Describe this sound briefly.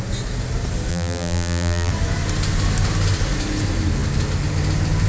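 Car engine and road noise heard from inside the cabin. It rises steadily as the car pulls away through an intersection and picks up speed.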